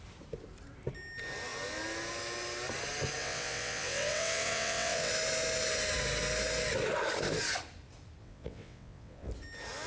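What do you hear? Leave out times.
Cordless drill boring 1/4-inch holes through a plastic panel cover. There are about five separate runs, the motor's whine rising as the trigger is squeezed and sagging as the bit cuts through, with short pauses between holes.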